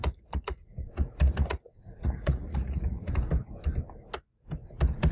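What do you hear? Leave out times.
Typing on a computer keyboard: a quick, irregular run of key clicks.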